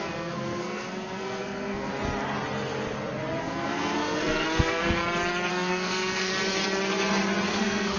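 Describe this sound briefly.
Racing karts' two-stroke Rotax engines buzzing as several karts pass close together.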